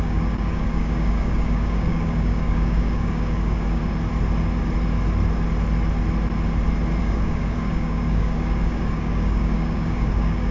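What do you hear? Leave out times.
A steady, dense droning noise with several held tones, heaviest in the bass and wavering in loudness.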